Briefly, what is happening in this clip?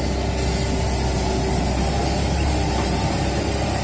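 Hitachi hydraulic excavator's diesel engine running steadily while it works, loading earth into a dump truck.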